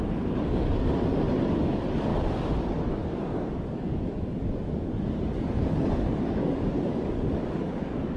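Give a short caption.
Surf breaking and washing up a sandy beach, with wind buffeting the microphone.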